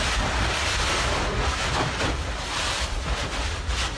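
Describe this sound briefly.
A steady hiss.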